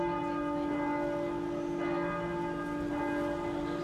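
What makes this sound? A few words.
church bell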